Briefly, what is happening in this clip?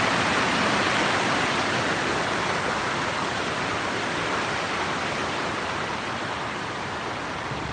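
Fast-flowing mountain river rushing over rocks in a stone channel.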